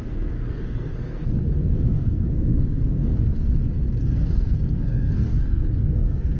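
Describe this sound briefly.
Airliner cabin noise heard from a passenger seat: a steady low rumble of jet engines and airflow.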